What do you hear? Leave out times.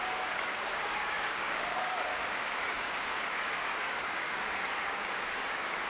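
Concert-hall audience applauding, a dense, steady clapping that swells in at once and holds at an even level.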